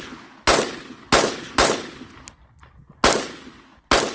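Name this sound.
rifle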